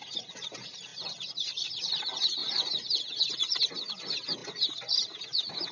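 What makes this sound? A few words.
chicks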